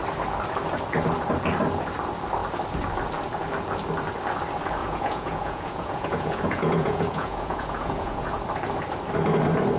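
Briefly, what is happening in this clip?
Buckwheat and water simmering in a frying pan, a steady fine bubbling and crackle, with a few short, soft sounds as pork cutlets are set down into the liquid.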